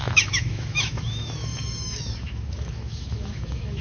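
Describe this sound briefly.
Kittens mewing.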